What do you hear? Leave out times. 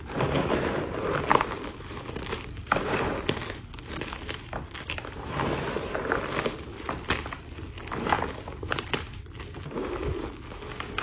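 Homemade gym chalk blocks crushed by hand into loose powder: irregular crunching and crumbling with soft powdery squeaks.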